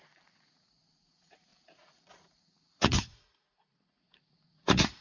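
Pneumatic coil nailer firing twice, about two seconds apart: two loud sharp shots, each with a brief hiss of exhaust air.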